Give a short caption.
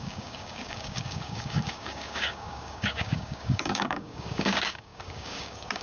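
Electric reciprocating saw cutting through lamb bone to separate the shank from the shoulder roast.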